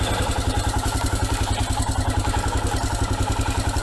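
Royal Enfield Himalayan's 411 cc single-cylinder engine running at low revs with an even, rapid thump. The revs rise near the end as the bike picks up speed.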